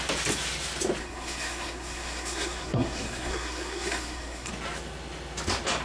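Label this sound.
liquid pouring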